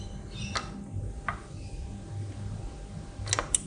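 A few faint, sharp clicks as IC socket pins are hand-soldered with a soldering iron and solder wire, the loudest two close together near the end, over a low steady hum.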